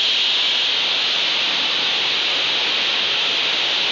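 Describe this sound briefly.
Steady, loud foundry machinery noise from a sand-casting moulding line: a dense, even hiss with no clear rhythm.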